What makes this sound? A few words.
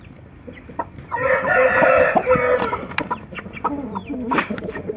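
rooster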